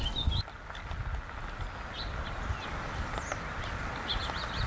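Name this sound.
car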